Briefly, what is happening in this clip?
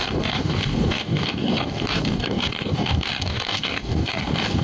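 Dog scooter's vibration carried through the handlebar camera mount into the camera as it rolls along the sidewalk: a steady low rumble with frequent irregular rattling clicks.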